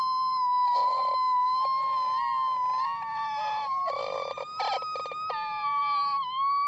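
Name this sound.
human voice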